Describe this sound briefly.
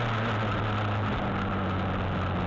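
Motorcycle engine running on the move, its pitch stepping up and down with throttle and gear changes.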